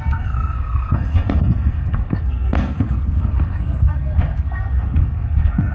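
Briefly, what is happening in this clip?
Aerial fireworks shells bursting: a string of sharp bangs at uneven intervals.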